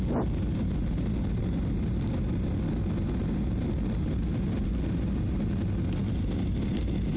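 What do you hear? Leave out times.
Steady roar of airflow and jet engines inside the cabin of a Boeing 737 descending on approach to land.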